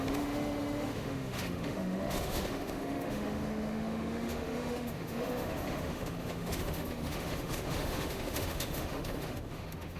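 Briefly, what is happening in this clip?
Off-road rally vehicle's engine running hard, its revs rising and falling again and again as it drives over rough grassland, with occasional sharp knocks from the vehicle over the bumps.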